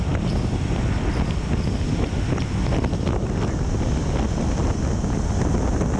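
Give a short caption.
2018 KTM Duke 390's single-cylinder engine and exhaust running at high speed inside a road tunnel, under heavy wind noise on the microphone.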